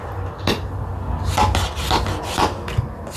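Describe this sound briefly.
Round tea-leaf fortune-telling cards being thumbed off a stack one at a time, each card giving a sharp click.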